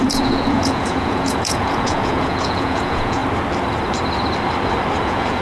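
Bell crickets (suzumushi) chirping: high, pulsing trills in stretches of a second or so, over a steady background hum. A few sharp clicks and a brief low sound near the start.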